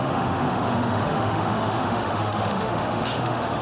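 A steady low mechanical hum, like a motor running, with a short loud noise about three and a half seconds in.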